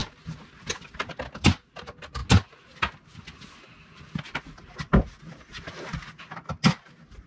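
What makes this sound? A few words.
nail gun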